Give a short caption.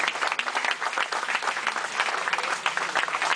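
A group of people applauding, which cuts in abruptly a moment after a few plucked-string notes die away.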